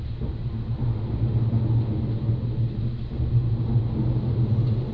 Yuli Township, Hualien County - under the railroad tracks
under the railroad tracks
Hualien County, Taiwan